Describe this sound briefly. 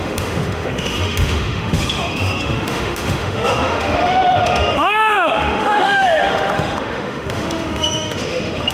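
Men's doubles badminton rally on a wooden court: repeated sharp racket strikes on the shuttlecock and footfalls, with sneakers squeaking on the floor and players' voices, echoing in a large gym hall.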